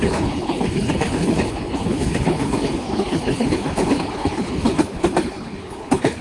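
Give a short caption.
Container freight train wagons rolling past, with a steady rumble and evenly repeating clickety-clack as the wheels cross rail joints and turnouts.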